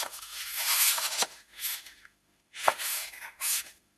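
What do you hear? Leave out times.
Sheets of printed collage paper rustling and crinkling as they are pulled out, leafed through and shuffled by hand, in irregular bursts with short pauses between.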